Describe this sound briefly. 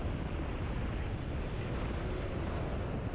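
Motorcycle engine running steadily while riding, mixed with a steady rush of wind on the microphone.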